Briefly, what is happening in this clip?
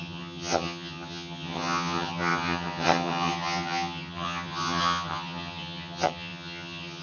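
Knife slicing carrots on a thick wooden chopping board, with a few sharp knocks as the blade meets the board.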